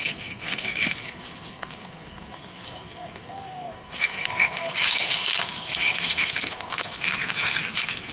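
Insects droning at a high, steady pitch, with a few faint clicks and faint distant calls about halfway through.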